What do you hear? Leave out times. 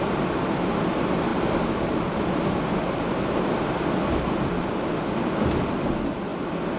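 Steady road and tyre noise of a car being driven.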